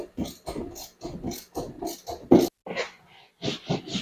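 Cloth wiped briskly back and forth over a golf-cart seat-back cover, a quick run of rubbing strokes about four a second that slows to a few single strokes near the end.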